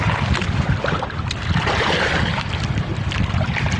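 Wind buffeting the microphone over water sloshing against the hull and bamboo outrigger of a small wooden outrigger boat on choppy sea, with a few light knocks.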